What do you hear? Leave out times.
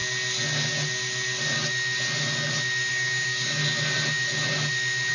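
Belt grinder running with a steady motor whine while a steel hammer head is ground against its abrasive belt.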